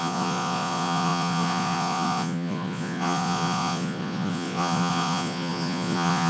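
Small electric pump motor of an IR-sensor-triggered sanitizer dispenser running with a faint whine. It cuts out briefly three times and restarts, switching as the sensor detects the hand.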